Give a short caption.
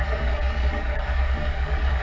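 Jarcrac Dual small tracked forest machine driving through snow: its engine running steadily, with the rattle of its rubber tracks and running gear over a deep, constant low hum.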